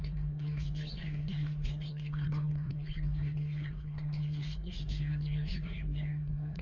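Spoonfuls of flour batter sizzling and crackling as they deep-fry in hot soybean oil, with many quick pops and small squeaks over a steady low hum.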